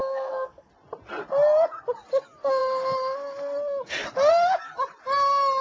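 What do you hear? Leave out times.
A man's uncontrollable, stifled laughter.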